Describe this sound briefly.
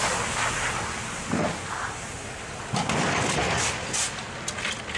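A silver SUV sliding out of control on a snow-covered road.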